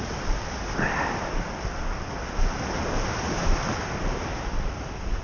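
Wind buffeting the microphone in irregular low gusts over a steady wash of ocean surf breaking on the beach.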